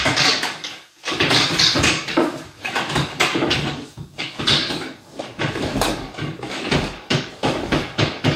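Irregular rustling and scuffling from someone moving close to the microphone, with several sharp noisy bursts, the loudest just after the start and again around one and a half, four and a half and five and a half seconds in.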